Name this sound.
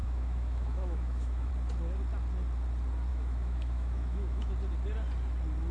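rumble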